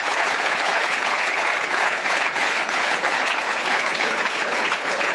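A room full of people applauding: steady, dense clapping that keeps up at an even level.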